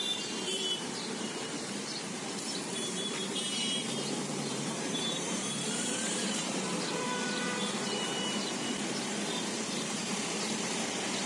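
Steady traffic noise of a busy city street, a continuous hum of passing vehicles, with a few short high-pitched tones scattered through it.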